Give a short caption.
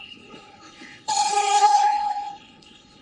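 An approaching local train sounds its horn.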